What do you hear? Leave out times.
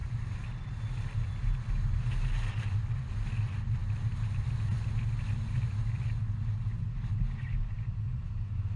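Steady low rumble of engine and road noise from inside the cabin of a moving car.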